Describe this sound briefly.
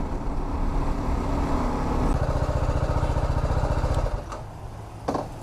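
Motorcycle engine running under way.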